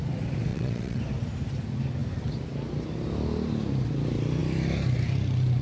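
Small motorcycle engine running close by, growing louder in the second half.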